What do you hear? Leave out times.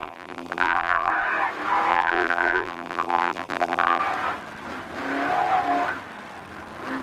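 Off-road race truck engine heard from inside the cab, pulling hard with its revs rising and falling several times as the driver gets on and off the throttle.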